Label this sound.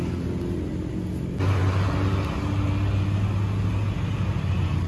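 vehicle engine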